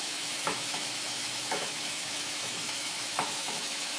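Scallops sizzling in browned butter in a frying pan as they are turned over, with three light clicks of a spoon and fork against the pan.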